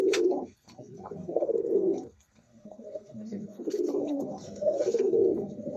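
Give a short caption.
Domestic pigeons cooing in low, rolling calls.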